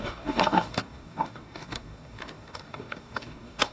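Scattered light plastic clicks and taps as a Nissan Altima tail light bulb socket and its wiring are handled and twisted out of the lamp housing.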